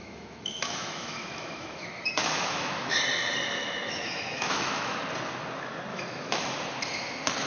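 Badminton rally: sharp racket strikes on the shuttlecock about every one to two seconds, echoing in a large hall, with short high squeaks of players' shoes on the court mat between the strikes.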